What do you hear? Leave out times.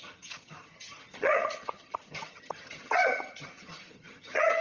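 Belgian Malinois puppies barking.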